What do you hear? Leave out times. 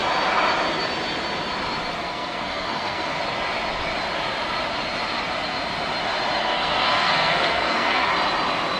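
Airliner jet engines running: a steady rush with a thin high whine, swelling and easing a few times.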